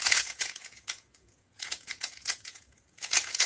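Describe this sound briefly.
Moyu Meilong 3C 3x3 speed cube being turned fast by hand: its plastic layers clack and click in quick runs with brief pauses, as its first turns are tried out and it is scrambled.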